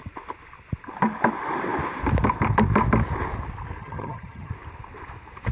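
A saltwater crocodile lunging out of a shallow muddy channel: loud splashing and churning water from about a second in, easing off after about three and a half seconds.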